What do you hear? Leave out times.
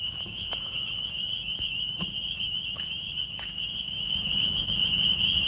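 A steady, high-pitched chorus of calling night creatures, with a few faint ticks scattered through it.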